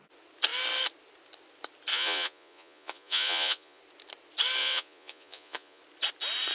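A small cordless power driver spins out T10 Torx screws from a plastic tool housing. It makes about five short runs of motor whine, each rising in pitch as the motor spins up, with the last run a little longer, and small clicks of handling in between.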